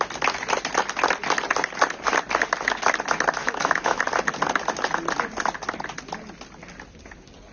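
Audience applause, a dense round of clapping that starts just after the call for it and dies away over the last couple of seconds.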